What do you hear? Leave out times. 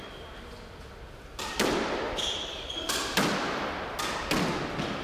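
Squash rallies.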